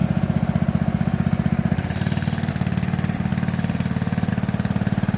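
Kawasaki 14 hp engine of a Rabbit RM82 ride-on mower running steadily with a fast, even firing pulse as the mower is driven along. A brighter hiss joins in about one and a half seconds in.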